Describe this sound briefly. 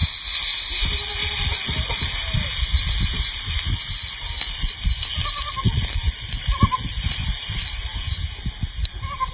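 Outdoor farm-field ambience.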